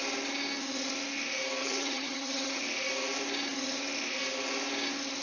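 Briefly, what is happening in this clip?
Table-mounted router running at speed with a round-over bit, cutting the curved edges of small spalted beech boards. Its steady whine dips and swells in pitch as the bit bites into the wood.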